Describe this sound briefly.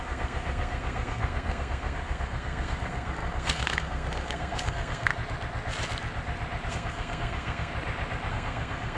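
Single-cylinder dompeng diesel water-pump engines running steadily somewhere off in the fields, a low drone with a rapid, even beat, pumping water to irrigate rice paddies in the dry season. A few faint, sharp snaps of dry bamboo litter are heard now and then.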